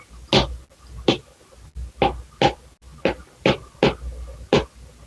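Stylus tip clicking and tapping on a tablet's glass screen while handwriting: about nine faint, sharp clicks at uneven spacing.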